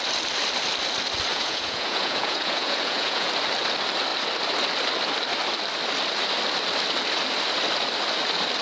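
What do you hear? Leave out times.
Muffled, uneven gurgling and sloshing of river water heard with the microphone underwater.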